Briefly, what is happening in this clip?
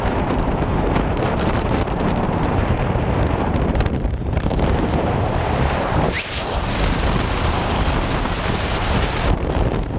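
Freefall airflow rushing over a skydiver's camera microphone: a loud, steady roar of wind noise.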